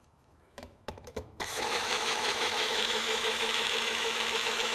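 A few plastic clicks as the cup goes onto a Magic Bullet personal blender. About one and a half seconds in, its motor starts and runs steadily with a constant whine, blending a coffee drink.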